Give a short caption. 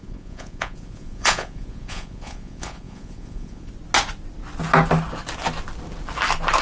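Handling noise from unpacking a motherboard from its black foam padding: scattered sharp clicks and taps as the board and foam are handled, with short bouts of foam rustling and scraping.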